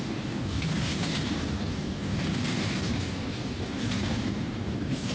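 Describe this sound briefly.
Double-stack intermodal freight cars rolling past at trackside.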